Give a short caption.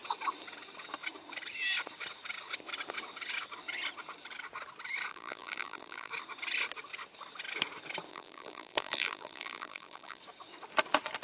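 Chukar partridge calling.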